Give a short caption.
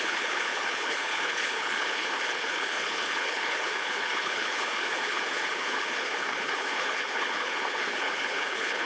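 Steady rushing of whitewater pouring over a river weir and through the rapids below it.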